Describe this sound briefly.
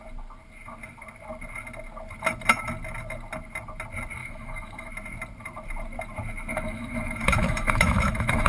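Small sailboat under sail, heard from a camera high on its mast.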